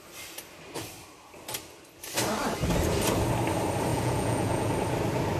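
Isuzu Gigamax truck's 6WF1 six-cylinder diesel started from inside the cab: a few light clicks, then about two seconds in it cranks briefly, catches and settles into a steady idle.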